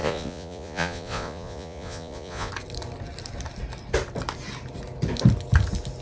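Light scattered clicks and taps of fingers picking at a small plastic slime container and its crinkly contents, with a few louder low thumps near the end.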